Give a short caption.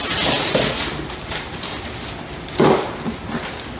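Clear plastic zipper storage bags rustling and crinkling as they are handled.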